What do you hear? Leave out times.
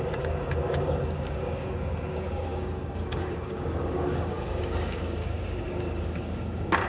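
Small metallic clicks and clinks of hand tools and parts under a car's hood as a compression gauge is fitted to a cylinder.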